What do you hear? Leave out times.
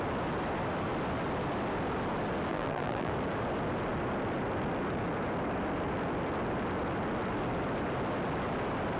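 Steady, loud rush of airflow over the onboard camera's microphone on a radio-controlled glider in flight, with no motor tone heard.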